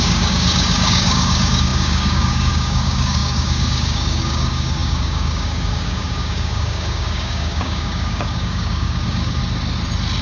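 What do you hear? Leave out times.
Low, steady rumble of a BNSF freight train's rear diesel locomotive pulling away, slowly fading, mixed with the engines of waiting road traffic.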